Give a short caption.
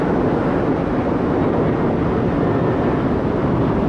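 Storm-swell surf breaking and washing up the sand at high tide, a steady rushing of water, with wind buffeting the microphone.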